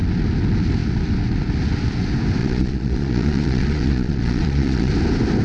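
Steady wind buffeting on a camera mounted on the front of a four-wheel drive, mixed with the low rumble of the vehicle driving over beach sand.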